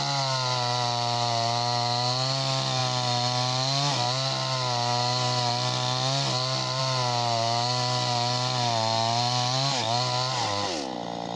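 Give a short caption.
A 58cc two-stroke chainsaw with a 20-inch bar running at high revs through wood, its pitch wavering as the chain takes the load.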